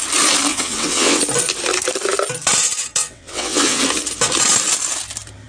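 Loose coins rattling and clinking inside a plastic jar as it is handled, in two long spells with a short pause about three seconds in.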